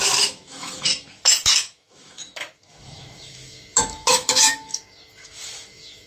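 Pressure cooker lid being worked off, with a scrape and then two sharp metal clacks about one and a half seconds in. A little after three and a half seconds in, a metal ladle clinks several times against the pot, one strike ringing briefly, as it scoops cooked mutton from the broth.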